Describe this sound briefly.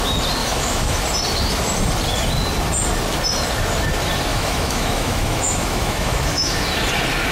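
Diesel train approaching from a distance.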